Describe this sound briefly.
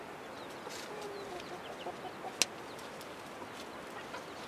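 Chickens clucking softly in short calls.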